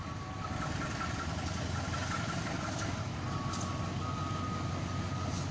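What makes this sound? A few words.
locomotive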